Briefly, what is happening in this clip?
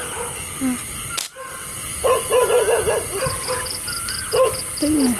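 Short bark-like animal calls repeated at irregular intervals through the night.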